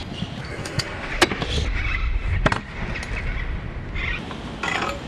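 Freestyle scooter wheels rolling over paving stones with a steady low rumble, with two sharp clacks about one and a half and two and a half seconds in.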